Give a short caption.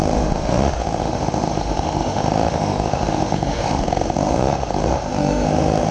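80cc two-stroke motorized-bicycle engine running under way, its buzzing pitch rising and falling several times as the throttle is opened and eased off.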